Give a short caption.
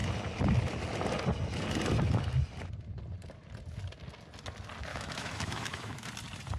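Santa Cruz Bullit electric mountain bike descending a rocky dirt trail: tyres crunching over stones and the bike rattling with many irregular knocks.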